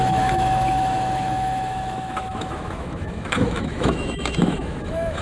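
A fire engine's pump and hose running steadily with a held tone, spraying water, until the sound cuts out about two and a half seconds in. Then come a few sharp knocks and clatters.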